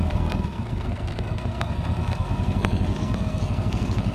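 Yamaha 9.9 outboard motor running steadily at low revs, with an even pulsing beat.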